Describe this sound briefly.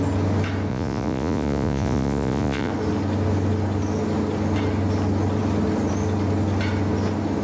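Steam-powered rice mill at work.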